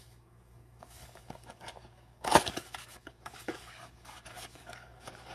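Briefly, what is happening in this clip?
Cardboard blaster box of Absolute Football trading cards being torn open by hand: short ripping and rustling strokes.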